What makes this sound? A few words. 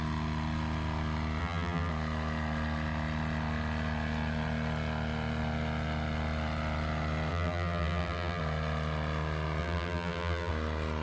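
tractor engine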